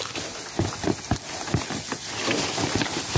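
A cassava plant being pulled up by hand: soil breaking, roots tearing loose and leaves rustling, an irregular run of crackles and snaps.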